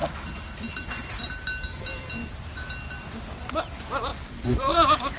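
Goats in a large herd bleating: a couple of faint wavering calls about three and a half and four and a half seconds in, with fainter short high-pitched tones earlier.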